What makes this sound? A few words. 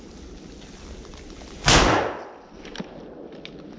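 shotgun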